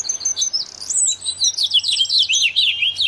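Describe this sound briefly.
A songbird singing long phrases of fast, high twittering notes, in about five bouts broken by short pauses.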